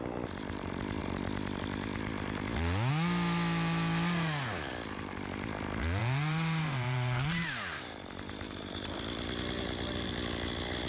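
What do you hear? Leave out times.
Chainsaw work.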